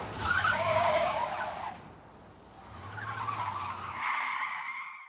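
Car tyres squealing and skidding in two loud surges over a low engine hum, the second ending in a steadier screech that cuts off suddenly.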